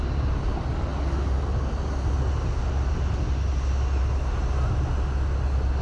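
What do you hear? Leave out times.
Engine of a small open-top river cruise boat running steadily under way: a constant low drone with a rushing noise over it.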